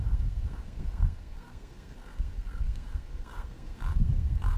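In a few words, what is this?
bird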